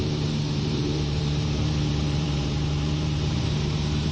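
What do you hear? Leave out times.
Cessna 150's Continental O-200 four-cylinder engine and propeller droning steadily, heard from inside the cockpit.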